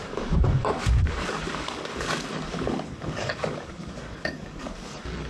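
Scattered clinks, knocks and scrapes of loose rubble and debris underfoot, with a few dull thumps in the first second or so.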